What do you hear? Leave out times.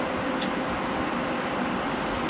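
Steady background hum and hiss, with a faint steady tone underneath and a few faint, light ticks.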